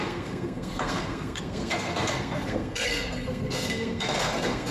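Tableware at a meal: metal chopsticks, spoon and dishes clinking and clattering, a short clatter about once a second, one with a brief ring about three seconds in.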